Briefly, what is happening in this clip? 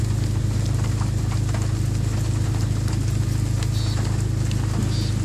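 Steady low mechanical hum that does not change.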